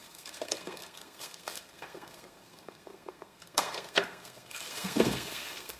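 White packing wrap rustling and crinkling as it is pulled back and lifted off a boxed portable power station. There are two sharp knocks about four seconds in, then a louder rush of rustling a second later.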